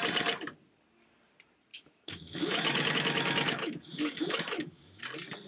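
Industrial sewing machine stitching through thick layers of a purse in short runs as it backstitches the seam. It stops about half a second in, starts again after a pause, and runs for nearly two seconds before going quieter and more stop-start over a steady low motor hum.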